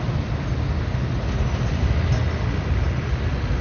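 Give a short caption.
Steady hum of distant city traffic.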